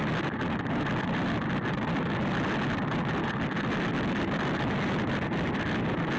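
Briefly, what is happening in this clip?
Supermoto motorcycle engine running at speed on the road, largely buried under steady wind rush on the on-board microphone.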